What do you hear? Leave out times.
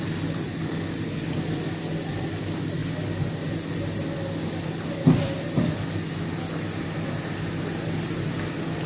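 Roscos (ring doughnuts) deep-frying in hot oil in a frying pan, with a steady, low sizzle and bubbling.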